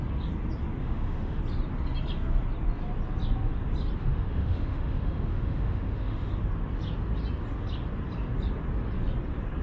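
Steady city background: a continuous low traffic rumble, with short high bird chirps about once a second.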